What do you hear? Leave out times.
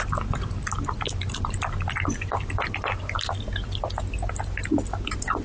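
Two cats, a white calico-type and an orange tabby, chewing and biting soft pink food from a wooden board at close range.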